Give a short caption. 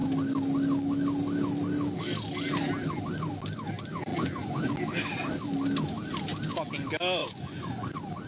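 Police car siren in a rapid yelp.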